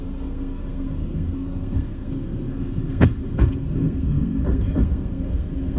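Detroit People Mover car running along its elevated steel track, heard from inside: a steady low rumble with a constant tone and a faint rising whine. Sharp clacks and knocks come about three seconds in and again a second and a half later.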